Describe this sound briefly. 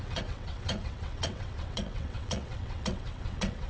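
Old Massey Ferguson backhoe's engine running steadily.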